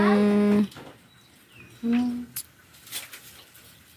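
A person's voice holding one steady hummed note for about a second, then a shorter note about two seconds in, followed by a few light clicks.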